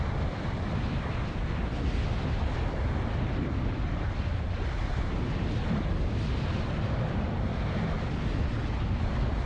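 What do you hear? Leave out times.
Water rushing and splashing along the hull of a sailing ship moving fast through choppy sea, with strong wind buffeting the microphone. The sound is steady throughout.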